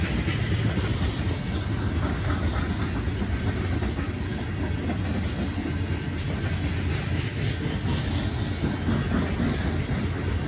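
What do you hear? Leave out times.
Union Pacific coal train's hopper cars rolling past at slow speed: a steady, continuous rumble with the clickety-clack of wheels over the rail joints.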